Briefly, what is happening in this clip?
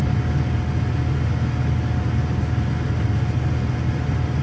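Boeing 787-9's General Electric GEnx-1B turbofan engines during the climb, heard inside the cabin: a steady, loud low rumble with a steady mid-pitched tone above it.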